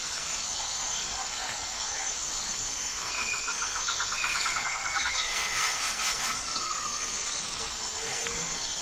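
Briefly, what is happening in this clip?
Nature ambience of several birds chirping and trilling in short calls, over a steady high insect buzz.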